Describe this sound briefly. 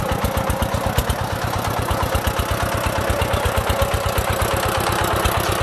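Single-cylinder diesel engine of a loaded công nông farm truck chugging steadily at low speed, its firing strokes in a rapid, even beat.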